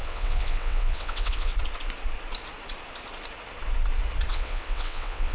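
Typing on a computer keyboard: irregular quick key clicks while code is edited, over a low rumble that is the loudest part of the sound.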